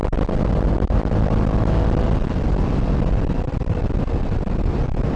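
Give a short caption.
Wind rushing over the microphone with a KTM Duke motorcycle's engine running at road speed, loud and steady.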